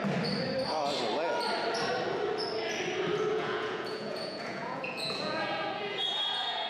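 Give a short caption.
A basketball game in a gym: a ball bouncing on the hardwood floor, sneakers squeaking, and players and spectators calling out, all echoing in the large hall.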